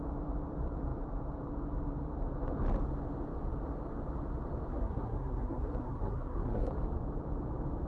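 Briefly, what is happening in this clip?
Car driving at road speed on wet pavement, heard from inside the vehicle: steady tyre and engine noise with a low hum, broken by three brief thumps.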